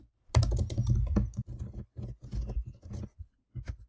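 Typing on a computer keyboard: a quick run of keystrokes, with a brief pause about three and a half seconds in before the typing resumes.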